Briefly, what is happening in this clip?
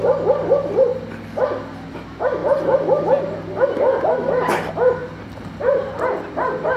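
Dog whining and yipping in quick, repeated short calls, sped up so they sound high and hurried.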